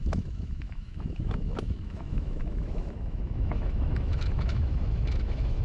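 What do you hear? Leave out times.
Wind rushing over the camera microphone as a mountain bike rolls down a dirt trail, getting louder as it picks up speed, with the frame and tyres rattling and knocking over bumps in the dirt.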